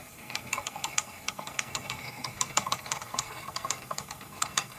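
Rapid, irregular light metal clicks and ticks from a metal lathe's tool post and its fittings being handled and adjusted.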